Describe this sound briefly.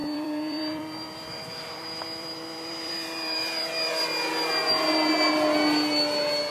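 Electric motor and propeller of an XFly GlaStar RC model plane in flight: a steady buzzing drone with a high whine above it, swelling and fading as the plane passes back and forth.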